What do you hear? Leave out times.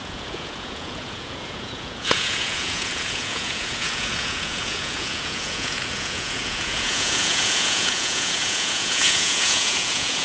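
Raw beef chunks going into hot oil in a skillet over a wood fire.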